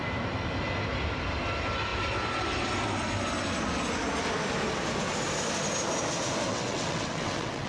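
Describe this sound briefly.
Boeing 737 jet engines on landing approach passing low overhead.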